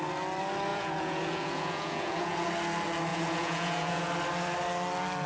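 Several four-cylinder compact race cars' engines running hard together in a pack, their overlapping pitches rising and falling against one another. The sound drops off slightly near the end.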